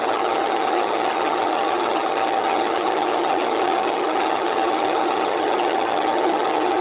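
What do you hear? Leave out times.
Home-movie film projector running steadily: a constant mechanical whir from its motor and film transport, with a steady high-pitched hum running through it.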